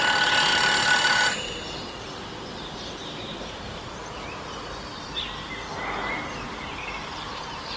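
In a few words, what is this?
level crossing bell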